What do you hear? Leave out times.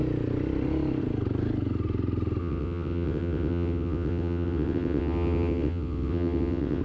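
Enduro motorcycle engine running continuously under changing throttle, its pitch rising and falling, with two brief dips.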